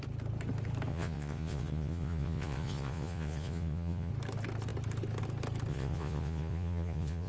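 Boat engine running with a steady low hum, with water splashing and rushing along the hull.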